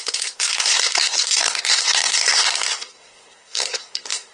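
Foil wrapper of a Topps Chrome trading card pack crinkling and tearing as it is opened: a dense crackle for about three seconds, then two brief rustles.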